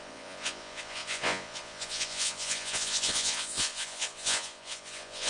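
A trading-card pack wrapper being torn open and crinkled by hand: a run of crackling rustles with a few sharper clicks, the loudest about three and a half and four seconds in.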